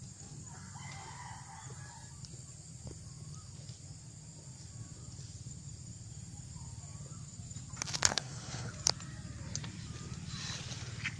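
A rooster crows faintly about half a second in. A little past halfway come a few sharp, loud clicks, then a crackling rustle as of dry palm fronds being brushed or stepped on.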